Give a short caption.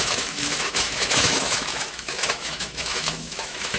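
Aluminium foil crinkling and rustling in irregular bursts as hands fold it and press it snug around a frozen, plastic-wrapped cake.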